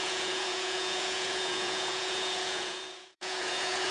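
Electric hand mixer running steadily with a constant whine, its beaters whipping cream in a glass bowl. The sound dies away and cuts out for a moment about three seconds in, then starts again at the same speed.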